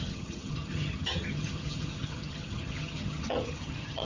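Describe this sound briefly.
Metal spatula knocking and scraping against a wok while stir-frying: about twenty irregular clanks with a short ring, over a steady low hiss.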